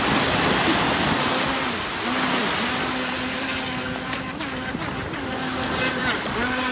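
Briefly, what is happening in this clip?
Feilun FT009 RC speedboat's brushless electric motor whining at a steady pitch, cutting in and out in short bursts as the throttle is worked, over the wash of small waves.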